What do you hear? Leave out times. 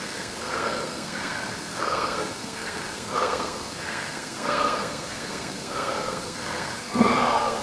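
A man's forceful, rhythmic breathing during sit-ups.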